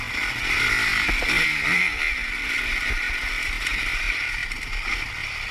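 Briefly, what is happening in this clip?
Honda motocross bike's engine running hard under the rider, its pitch rising and falling again and again as the throttle is opened and closed.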